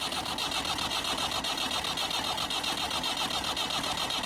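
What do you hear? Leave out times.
Starter motor cranking the Massey Ferguson 290's four-cylinder diesel engine, a steady fast rhythm of pulses with no break. It is turning over after the injector lines were cracked to bleed out air that had got into the fuel system and stopped it starting.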